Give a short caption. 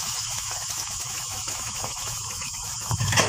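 Eggplant cubes sizzling in hot frying oil: a faint, steady crackling hiss.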